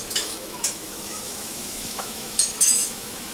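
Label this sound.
frying pan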